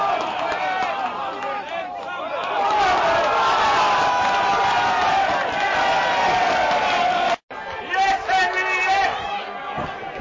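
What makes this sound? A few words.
crowd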